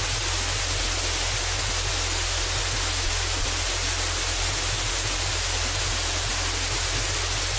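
Loud, steady hiss of static on the audio feed, with a low hum underneath.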